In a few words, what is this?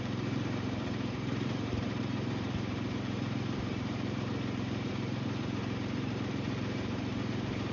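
tractor engine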